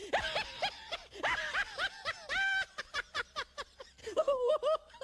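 A person laughing: a long, unbroken run of short, rapid laughing bursts, dubbed over footage of a lion opening its mouth.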